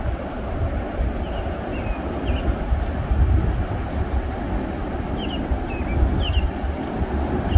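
Steady wash of ocean surf with wind rumbling on the microphone, while small birds give short high chirps several times.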